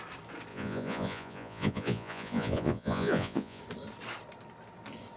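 A dog whining in several short cries that rise and fall, with sniffing and snuffling close to the microphone.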